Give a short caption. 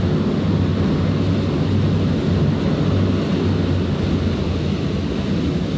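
SeaStreak high-speed ferry's waterjet drives running at speed.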